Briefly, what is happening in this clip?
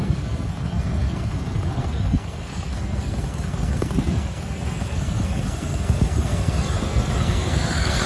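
Street traffic.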